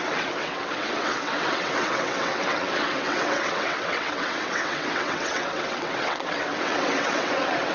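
Motocross bikes racing on a supercross track, several engines revving and overlapping into a steady din.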